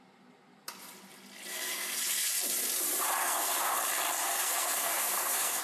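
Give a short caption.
Crane Plumbing Whirlton flushometer toilet flushing.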